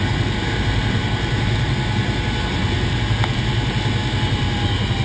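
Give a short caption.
AH-1 Cobra helicopter's turboshaft engine and rotor heard from inside the cockpit as a loud, steady drone.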